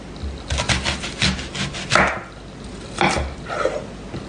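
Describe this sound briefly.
Chef's knife slicing a red onion on a wooden cutting board: irregular knife strikes against the board, a few sharp knocks among softer cuts.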